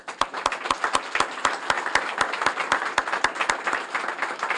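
Audience applauding, breaking out suddenly and going on steadily.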